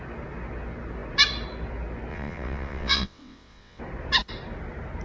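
Fledgling blue jay giving short calls, one about every second and a half.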